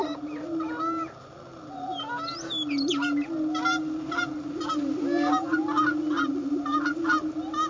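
Greater prairie-chickens calling on their lek: a steady, low booming from displaying males runs underneath, overlaid by many short cackling and whooping calls that come thicker from about two and a half seconds in.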